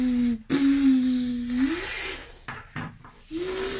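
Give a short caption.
A boy making engine or jet noises with his voice: three long steady hums with a breathy hiss.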